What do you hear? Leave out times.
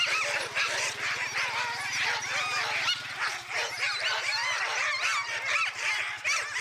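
A hitched sled dog team barking and yelping all at once, a dense, continuous chorus of many overlapping high yips, the excited racket of dogs lunging in harness, eager to run.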